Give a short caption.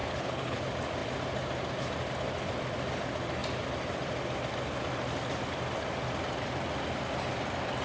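Several vintage farm tractor engines running steadily.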